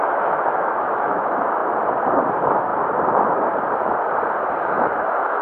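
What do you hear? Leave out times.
Steady rush of fast-flowing river rapids.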